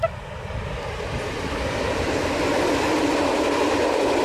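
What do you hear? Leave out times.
Long freight train of tank wagons passing close by.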